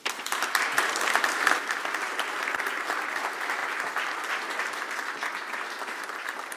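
Audience applauding, swelling within the first second or so and then slowly dying away near the end.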